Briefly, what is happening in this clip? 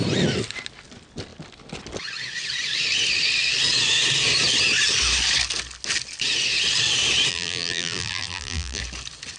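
Kyosho Foxx VE electric RC truck's brushless motor and drivetrain giving a loud high-pitched whine as it is driven hard up a dirt slope, with tyres tearing at loose dirt.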